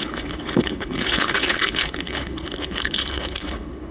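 Toy figure packaging being opened by hand: crinkling and rustling with two sharp clicks, about a second in and two seconds in, dying away shortly before the end.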